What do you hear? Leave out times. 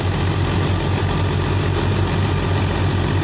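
New Holland Al-Ghazi 65 HP tractor engine running steadily under load, driving a wheat thresher. The thresher's drum runs with it as one continuous machine noise.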